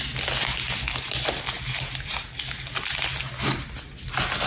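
White tissue paper wrapped around a mobile phone crinkling and rustling as it is handled, with irregular crackles throughout that ease off briefly about four seconds in.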